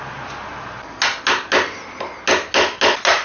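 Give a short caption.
Screwdriver blades tapped in behind a Nissan RB30's steel crank timing gear.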